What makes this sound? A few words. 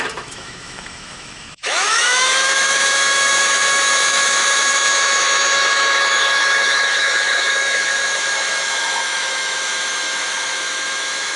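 jigsaw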